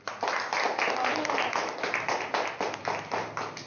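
A small audience clapping by hand, starting about a quarter second in and thinning out toward the end.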